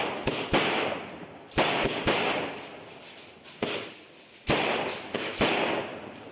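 Multi-shot sky-shot firework cake firing: sharp bangs at irregular intervals, often one or two a second, each followed by a crackling hiss that dies away. The shots thin out and grow quieter near the end.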